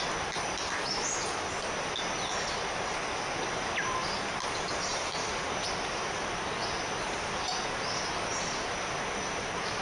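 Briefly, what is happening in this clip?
Outdoor ambience.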